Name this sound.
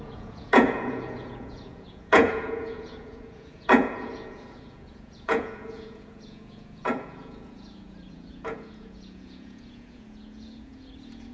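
chime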